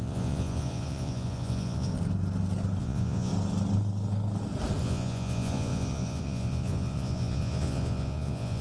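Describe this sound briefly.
Scania 164L 580 V8 truck engine with a loud open-pipe exhaust, heard from inside the cab while driving, the deep note rising and falling as it pulls.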